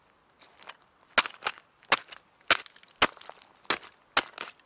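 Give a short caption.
Rigger safety boots stomping on the pieces of a model car on gravel.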